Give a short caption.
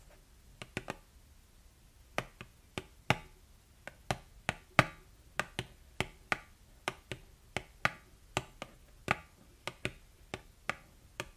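Long gel-polished fingernails tapping on a cardboard cake box.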